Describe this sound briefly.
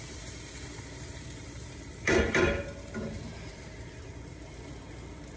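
Wooden spatula stirring and scraping a tuna kebab mixture in a nonstick frying pan over a steady low sizzle.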